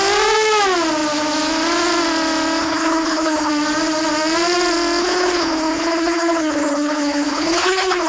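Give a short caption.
Walkera Runner 250 racing quadcopter's brushless motors and propellers whining as heard from its onboard camera. The pitch rises and falls with the throttle.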